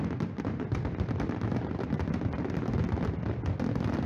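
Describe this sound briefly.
Aerial fireworks display: a rapid string of bangs and crackling bursts.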